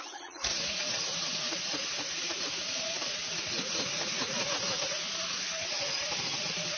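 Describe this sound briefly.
Angle grinder with a wood-carving disc cutting into a pine board: a high motor whine whose pitch wavers as the disc bites and eases, over a steady hiss of wood being ground away.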